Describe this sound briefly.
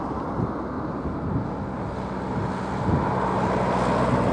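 Lockheed C-130 Hercules's four turboprop engines and propellers running as the aircraft rolls along the runway after landing.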